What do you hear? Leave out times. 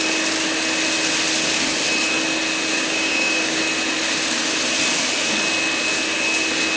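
Veniibot N1 robot vacuum running.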